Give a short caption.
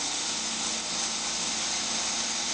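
Milling machine spindle running steadily as a quarter-inch end mill roughs out the waste material between the spokes of a brass gear, with a steady high hiss.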